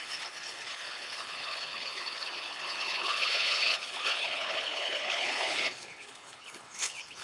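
Electric motor and gearbox of a Tamiya Toyota Tundra RC truck whining as it crawls over the trail, the pitch shifting with the load. The whine stops abruptly about five and a half seconds in, followed by a few sharp clicks.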